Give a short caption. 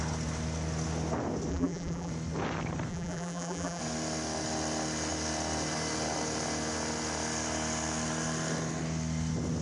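Yamaha Malta 3 hp outboard motor running steadily under way, holding an even speed, with wind noise on the microphone.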